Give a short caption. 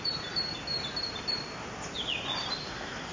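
Birds singing over a faint steady hiss.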